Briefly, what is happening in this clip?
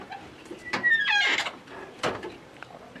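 A homemade sliding door lock and door working: sharp clicks and bursts of metallic rattling as the bolt is driven and the door and its hanging padlock shake.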